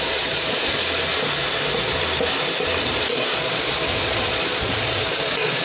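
Tomato and potato masala sizzling in a pot while a spoon stirs it, with two sharp clicks of the spoon against the pot.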